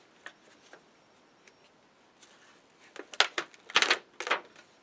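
Plastic backing liner crinkling as it is peeled off an adhesive pediatric defibrillator pad: a few faint clicks, then about a second in from the halfway point a run of short crackly rustles, loudest about three and four seconds in.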